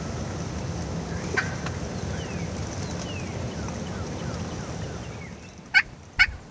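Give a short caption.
Wild turkey gobbler gobbling: three sharp, loud notes.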